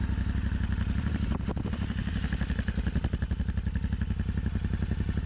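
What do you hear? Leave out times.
2019 Royal Enfield Continental GT 650's air-oil-cooled 648 cc parallel twin (270° crank) heard close at its stock chrome silencer: idling steadily.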